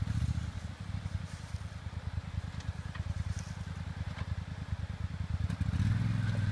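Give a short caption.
Four-wheel ATV engine running under throttle, revving up and down repeatedly as the quad is worked out of shallow river water onto a rocky bank.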